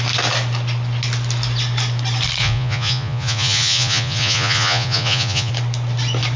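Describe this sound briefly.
Foil booster-pack wrappers and packaging crinkling and rustling as they are handled, in irregular short crackles, over a steady low hum.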